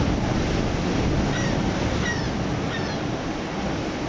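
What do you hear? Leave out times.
Ocean surf washing in and breaking over shoreline rocks.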